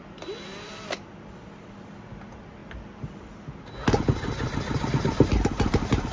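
A cordless drill spins the crankshaft of a green CNC-machined 10cc Whippet model engine to start it. There is a brief whirr about half a second in. From about three and a half seconds in there is a loud, fast, even train of pops as the engine is cranked and fires.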